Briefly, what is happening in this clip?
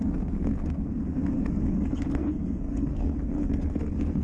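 Mountain bike descending a rough trail at speed: wind rumbles steadily on the microphone, with the frequent small rattles and knocks of the bike over the ground.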